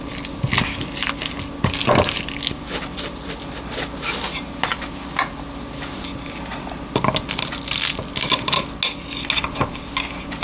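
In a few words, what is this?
pepper mill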